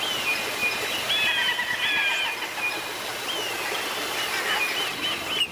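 Small birds chirping over and over, short notes that rise and fall, over a steady rushing hiss like running water, with a brief dropout near the end.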